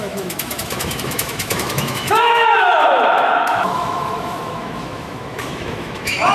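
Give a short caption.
Badminton doubles play on an indoor court: sharp racket hits on the shuttlecock and short shoe squeaks on the court floor, echoing in a large hall.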